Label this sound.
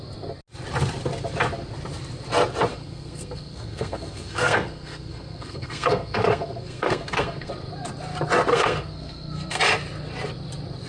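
bamboo floor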